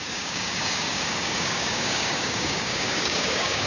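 Sea waves breaking and washing ashore with wind, a steady rushing noise.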